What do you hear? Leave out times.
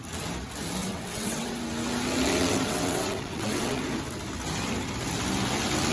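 Engines of demolition derby pickup trucks revving repeatedly, their pitch climbing and falling over and over as they are driven into one another.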